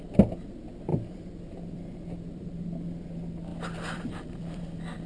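Two sharp knocks near the start, the first the loudest, then a steady low hum, with footsteps crunching in snow about four seconds in.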